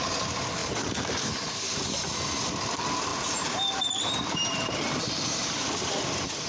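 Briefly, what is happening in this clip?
Automated side-loading garbage truck running beside the kerb: a steady diesel engine and machinery noise with scattered knocks.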